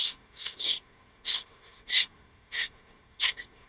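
Scissors snipping through a sheet of paper: a series of short, crisp snips, about two a second, fairly faint.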